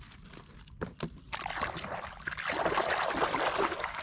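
Muddy, frothy water splashing and sloshing in a tub as a hand swishes a toy truck through it. It is quiet at first, then the splashing grows loud and continuous about one and a half seconds in.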